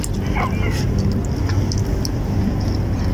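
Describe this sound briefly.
Several cats eating from food trays, with small chewing and smacking clicks over a steady low hum.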